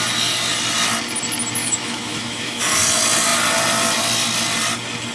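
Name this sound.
power sander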